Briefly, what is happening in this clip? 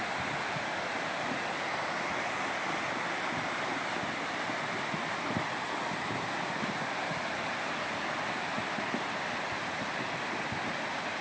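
Steady rush of a muddy stream in spate, swollen by rain, its fast churning water running loud and even.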